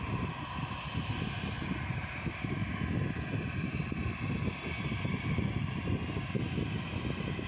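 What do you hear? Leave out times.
Airbus A320-family jet airliner taxiing, its twin jet engines running at low taxi power with a steady whine, over a constant low rumble.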